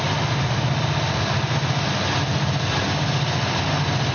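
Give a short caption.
Lead BNSF diesel-electric locomotives of a loaded coal train, working upgrade, with a steady low engine drone that grows louder as they draw near and pass.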